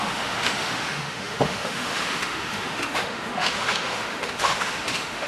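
Ice hockey play in a rink: several sharp clacks and knocks of sticks, puck and skates, scattered irregularly, the strongest at the very start and about one and a half seconds in, over the steady hum of the rink.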